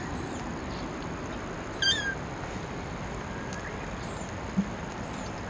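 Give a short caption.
Small kittens mewing.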